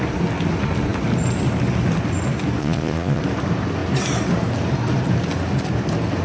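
A steady low rumble with the light, irregular patter of many runners' footsteps on the road.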